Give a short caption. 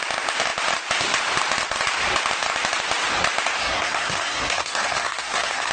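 A string of 5,000 firecrackers burning through in one continuous, rapid crackle of countless small bangs, without a break.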